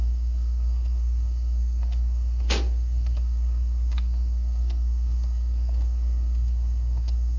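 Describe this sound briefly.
Steady low hum from a trail camera's recording.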